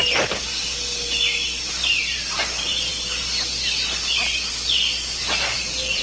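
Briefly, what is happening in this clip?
Tropical forest ambience: many birds chirping and calling over a faint steady hiss, with one bird repeating a short note.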